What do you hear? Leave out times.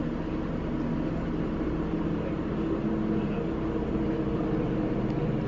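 Idling vehicle engines making a steady low drone, a few slightly wavering engine notes layered together.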